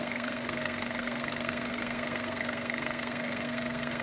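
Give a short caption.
A film projector running: a steady mechanical clatter with a constant hum, unchanging throughout.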